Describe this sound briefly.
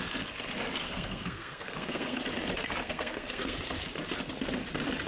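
Mountain bike running fast down a rough trail: tyres rumbling over rock and gravel, with a constant rattle and many knocks from the bike over the bumps.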